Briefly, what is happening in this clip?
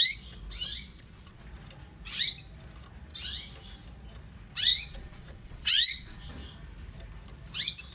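Female canary calling over and over.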